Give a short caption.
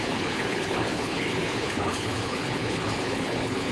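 Automatic pillow-type face mask packing machine running steadily, an even mechanical noise without sudden breaks.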